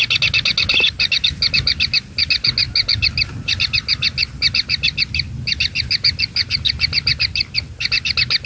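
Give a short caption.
Kingfisher nestlings begging as they are fed in their burrow nest.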